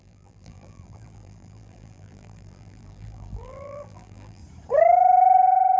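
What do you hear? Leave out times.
Farmyard poultry calling.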